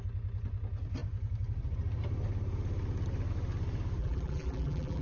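Vehicle engine idling with a steady, evenly pulsing low throb that grows louder about one and a half seconds in.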